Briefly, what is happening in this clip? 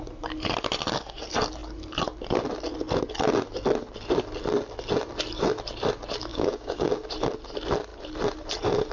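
Chunks of ice bitten and crunched between the teeth, a rapid run of sharp crunches and chewing that keeps going throughout.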